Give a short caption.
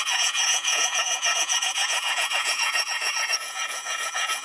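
A handheld sharpening stone rubbed in quick back-and-forth strokes along the steel bit of a Plumb Permabond axe, a continuous gritty scraping that hones the edge.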